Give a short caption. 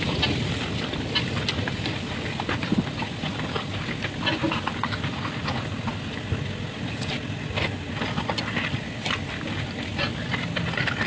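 Opak crackers frying in hot oil: a steady sizzle with irregular sharp crackles and pops.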